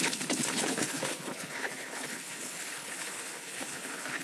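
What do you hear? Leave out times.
Yeti SB4.5 mountain bike rolling over rock and snow on a rough, narrow trail: steady tyre noise with the bike rattling and clicking over bumps.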